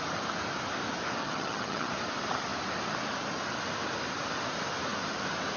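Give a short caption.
Steady rush of falling water, a constant even roar.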